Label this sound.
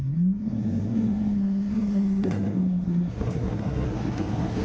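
garbage truck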